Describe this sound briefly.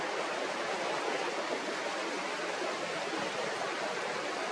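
Mountain river running fast: a steady, loud rush of water.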